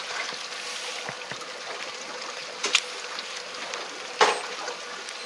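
Steady wash of sea and wind noise on an open boat, with two short sharp noises standing out about three and four and a half seconds in.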